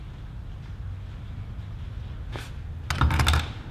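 Hand tools being handled in the pockets of a tool bag: one soft click, then a quick cluster of sharp clicks and rattles about three seconds in, as the tools knock together.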